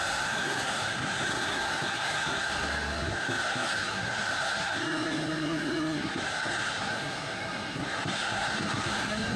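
Stepper motors of a DIY laser-engraving machine whining as they move the diode laser head, the pitch sweeping up and down in repeated arcs about once a second, over a steady whirring hiss. A low steady hum joins near the end.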